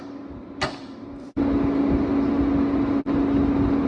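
Two short metallic clicks from a steel tool against the slewing ring. About one and a half seconds in, a loud, steady machine hum with a low tone starts abruptly and runs on.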